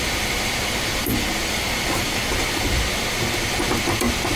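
Small clicks and rustles of foam being picked off a laptop logic board by hand, over a steady hiss. There is one sharp click about a second in and a few more near the end.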